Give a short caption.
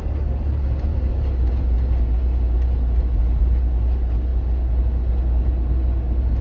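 Trabant 601 on the move, heard from inside the cabin: the two-cylinder two-stroke engine's steady low drone with road noise. Somewhere in it is a rattle the owner cannot place and wonders is a wheel bearing.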